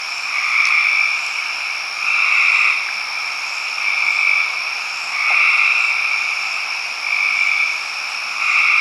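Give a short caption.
A night chorus: insects keep up a steady, high-pitched trill.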